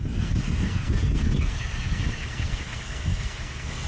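A small bird singing a quick run of high chirps, about eight a second, over the low rumble of wind on the microphone.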